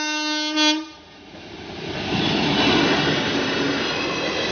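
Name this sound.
train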